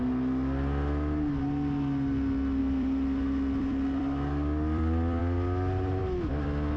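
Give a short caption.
Yamaha MT-15's 155 cc single-cylinder engine running under way, heard from the rider's position. Its pitch rises and falls repeatedly as the throttle opens and closes, over a steady rush of wind.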